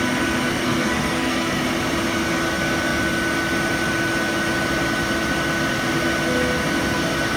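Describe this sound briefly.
CNC router spindle running with a steady whine as its bit cuts through a SIP panel, over the rush of the dust extraction.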